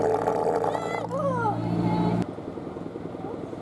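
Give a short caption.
Two South American sea lions calling in turn.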